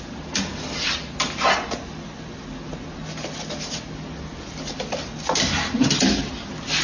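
A dog's paws scratching and scraping at a wall: a few soft scrapes, then a louder flurry about five and a half seconds in as it rears up and paws at it.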